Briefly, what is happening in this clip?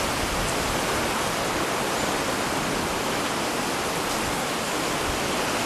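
Ocean surf breaking on a beach: a steady wash of noise.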